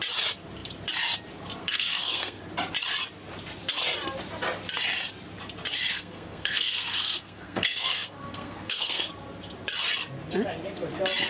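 Metal spatula stirring and scraping a dry, grainy boondi mixture around a metal kadai. The scraping strokes come irregularly, about once a second.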